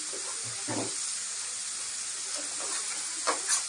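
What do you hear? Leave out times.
Pieces of masala-coated wallago catfish frying in oil on a flat pan, with a steady sizzle.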